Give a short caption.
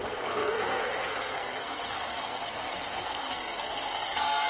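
Garden-railway model trains rolling along 45 mm gauge track, a steady running clatter of wheels on rail.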